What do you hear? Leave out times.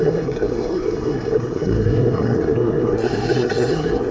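Scuba diver's breathing through a regulator, heard underwater.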